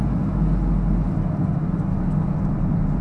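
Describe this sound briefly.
Steady in-flight cabin noise of a Boeing 737-800: the low, even roar of its CFM56-7B turbofan engines and the airflow over the fuselage.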